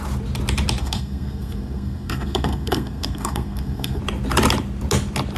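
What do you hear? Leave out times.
Typing on a mechanical keyboard with Akko Cream Blue V3 tactile switches.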